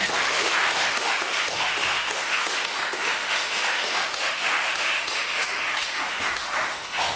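Audience applauding, starting at once at full strength and dying away near the end.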